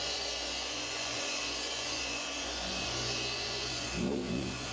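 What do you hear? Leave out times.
Dual-action orbital polisher with a microfiber pad cutting with compound on a painted hood panel.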